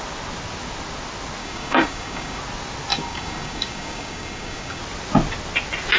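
A few scattered sharp knocks and taps from a collapsible pop-up green screen being handled and set against the wall. The loudest comes about one and a half seconds in, and a small cluster comes near the end, over an otherwise quiet room.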